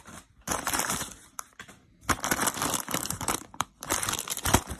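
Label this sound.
paper and plastic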